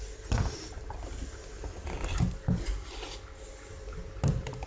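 A few brief soft clicks and knocks of handling, about half a second in, twice around two and a half seconds, and once near the end, over a faint steady hum in a quiet room.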